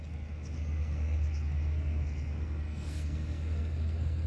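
A steady low rumble, with a few faint light splashes of hands in shallow river water.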